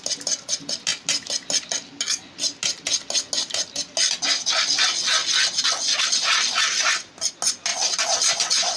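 Raw egg with chopped herbs and spices being beaten with a spoon in a metal pan: a quick run of clinks and scrapes, several strokes a second, as the spoon knocks against the bottom and sides of the pan.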